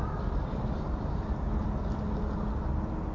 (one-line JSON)
{"title": "Teams, Gateshead, UK - Opposite Dunston Staithes", "date": "2016-08-14 18:00:00", "description": "Stood on riverside in front of Dunston Staithes. Children passing on bikes behind. Adults with push chairs. Birds over river. Train and cars in distance. Air Ambulance, helicopter flys overhead. Sound of water going into river. You can also hear our dog and my partner lighting a cigarette. Recorded on Sony PCM-M10.", "latitude": "54.96", "longitude": "-1.63", "altitude": "5", "timezone": "Europe/London"}